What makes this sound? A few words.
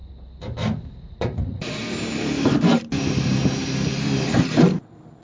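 drill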